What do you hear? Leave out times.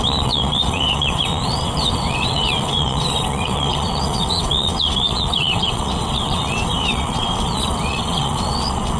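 Male oriental magpie-robin singing.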